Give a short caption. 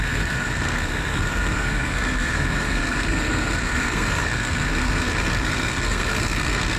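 HO scale model train running past, its motor whine swelling as it comes closest and fading as it goes by.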